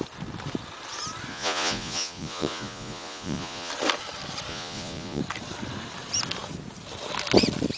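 Scattered knocks and scrapes of an Axial AX10 rock crawler's tyres and chassis on rock as it climbs over boulders, mixed with footsteps on rock and dry grass. The louder knocks come about one and a half, three and a half and seven and a half seconds in.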